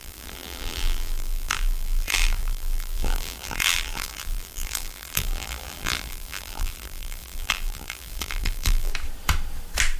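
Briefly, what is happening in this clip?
Irregular sharp plastic clicks and snaps from a Nokia 6290's shell being opened up by hand, a few of them louder, over low handling rumble.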